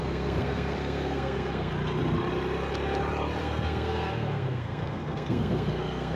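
Motorcycle engine running while riding in city traffic, its pitch rising and falling a few times with the throttle, over steady road noise.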